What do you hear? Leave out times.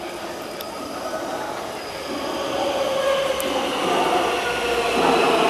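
Taipei Metro C371-series train approaching the platform through the tunnel. Its running noise and several steady whining tones grow steadily louder as it nears.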